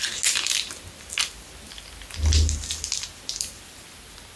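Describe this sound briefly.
A plastic piping bag being squeezed and handled, mostly near silent.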